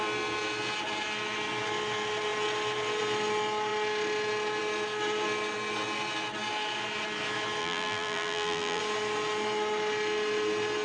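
CNC router spindle running at high speed while a small cutter mills aluminium: a steady whine with several constant tones over cutting noise. It cuts off suddenly near the end.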